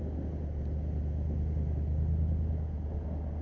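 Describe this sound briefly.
Lexus GX 470's 4.7-litre V8 running at slow trail speed, a steady low hum with tyres rolling over packed snow.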